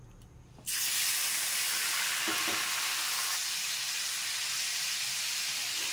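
Pieces of salted fish going into hot oil in a wok about half a second in, setting off a sudden, loud, steady sizzle of frying.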